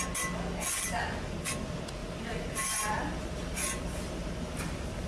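Several short, scratchy rubs a second or so apart as the plastic tip of a squeeze-bottle underglaze applicator is pressed and drawn along the surface of a bisque pottery platter.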